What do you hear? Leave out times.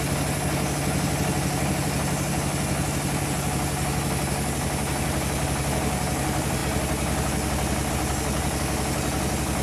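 Band sawmill running steadily as its blade rips lengthwise through a teak log: a continuous loud mechanical drone with a constant low hum.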